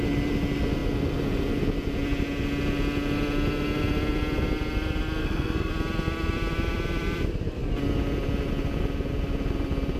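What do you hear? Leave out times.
Two-stroke 70cc-kitted Yamaha TZR50 engine with a Polini CP21 carb and Technigas exhaust running under way over heavy wind rush; the top end is worn and down on power.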